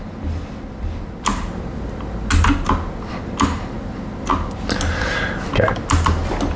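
About ten sharp clicks of a computer mouse and keyboard at uneven intervals, made while working on a computer.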